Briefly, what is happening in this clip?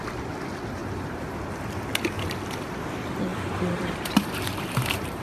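Low, steady wash of water noise, with a few short, sharp clicks and taps scattered through it.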